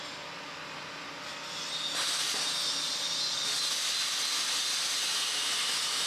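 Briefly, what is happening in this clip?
Steel plate being cut with a handheld power cutting tool in two long passes.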